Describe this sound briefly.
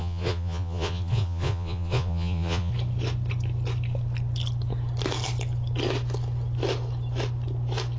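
Close-miked crunching and chewing of raw cucumber dipped in a wet, saucy seafood-boil sauce: repeated crisp, wet bites and crunches, some sharper than others, over a steady low hum.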